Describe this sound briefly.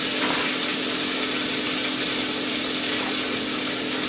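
Fish in gravy sizzling steadily in a skillet, over a steady low hum. A few utensil clicks and knocks against the pan.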